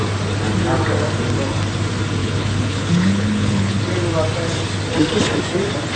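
Steady low hum of aquarium equipment such as air pumps and filters, with faint indistinct voices in the background.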